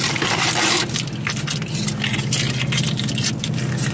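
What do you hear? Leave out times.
A plastic mustard packet being torn open and crinkled between the fingers.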